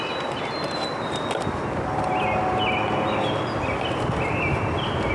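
Outdoor background with small birds chirping in short repeated notes, and one sharp click about a second in.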